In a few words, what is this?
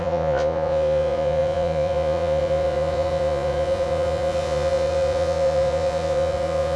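chainsaw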